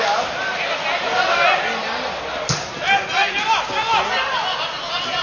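Scattered shouts and calls from players and spectators at a football match, with one sharp thud about halfway through.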